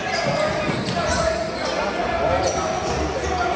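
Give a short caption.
Box lacrosse play echoing in an indoor arena: repeated knocks of the hard rubber ball and sticks against the floor and boards, with players calling out.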